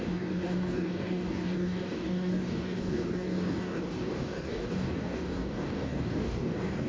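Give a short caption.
Freight cars of a very slow-moving train rolling past on the track, wheels on rails.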